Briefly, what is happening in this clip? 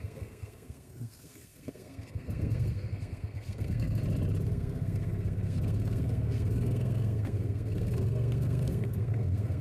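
Golf cart driving along a rough dirt trail, its motor giving a low steady hum that swells and eases as it speeds up and slows.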